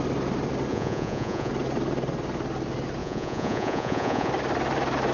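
Helicopter engine and rotor running steadily while still on the ground before takeoff, heard from inside the cabin: a constant low hum under a dense rushing noise, growing a little louder near the end.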